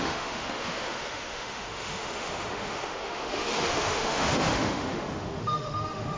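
Ocean surf: a steady wash of waves that swells to a peak about three and a half to four and a half seconds in, then eases off. A thin, steady high tone comes in near the end.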